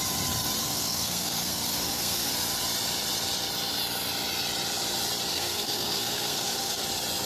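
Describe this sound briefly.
Pneumatic polyurea cartridge spray gun spraying coating, a steady high hiss of compressed air that runs on without a break, with a faint steady hum beneath it.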